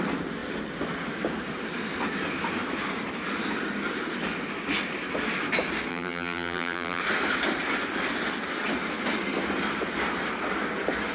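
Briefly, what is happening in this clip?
Container freight train rolling past close by: a steady, loud rumble of steel wheels on rail, with frequent irregular clicks and knocks as the wheels pass over rail joints.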